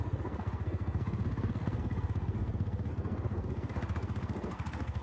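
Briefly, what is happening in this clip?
Motorcycle engine running steadily under way along a rough dirt track, a fast even exhaust pulse.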